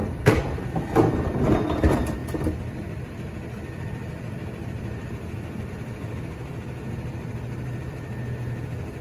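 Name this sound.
garbage truck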